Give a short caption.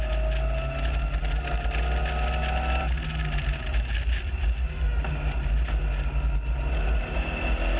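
Caterham Seven 1.6 Supersport's engine heard onboard at full track speed. It revs up through the gears.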